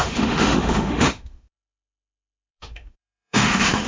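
Hands handling a taped cardboard shipping box: scraping and rubbing on the cardboard for about a second and a half, a brief scrape about three seconds in, and more scraping starting just before the end.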